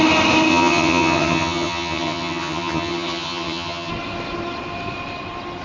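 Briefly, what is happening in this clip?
A Class 315 electric multiple unit moves away. Its motors whine in several steady tones over the running noise, and the whole sound fades steadily.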